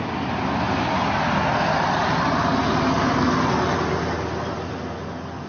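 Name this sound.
vehicle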